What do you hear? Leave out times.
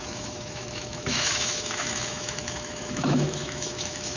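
Egg sizzling faintly on an electric flat-top griddle, with a metal spatula tapping and scraping against the rolled omelette and the griddle plate.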